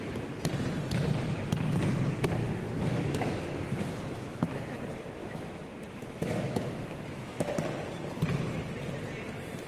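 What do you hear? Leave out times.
Aikido practice on mats: many pairs pinning and throwing, with scattered thuds and slaps of bodies and hands on the mats over a continuous murmur of voices in a large gym hall.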